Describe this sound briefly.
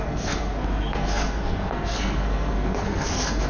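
Chalk scratching and tapping on a chalkboard in short, irregular strokes as lines and numbers are written.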